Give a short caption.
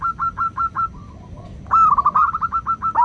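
Local zebra dove (perkutut) singing: phrase after phrase of rapid trilled cooing, many ending on lower notes, with short pauses between phrases.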